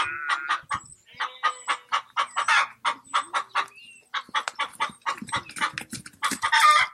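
Chickens clucking: a quick run of short clucks, with a longer pitched call that ends about half a second in.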